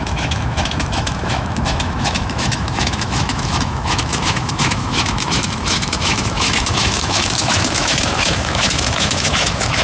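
Hoofbeats of a ridden horse moving at a steady gait on wet gravel arena footing, a quick run of sharp strokes that grows louder past the middle as the horse passes close, then eases off.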